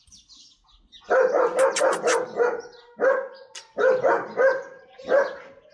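Dog barking repeatedly, starting about one and a half seconds in, in quick runs of two or three barks with short gaps between.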